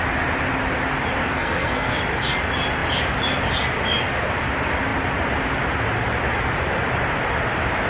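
Steady outdoor background noise with a faint low hum, and a bird chirping several times in quick succession about two and a half to four seconds in.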